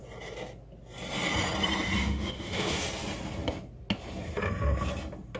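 Stainless steel saucepan of water scraping and rubbing across the stovetop as it is shifted onto the burner, with a few sharp knocks near the end as it is set in place.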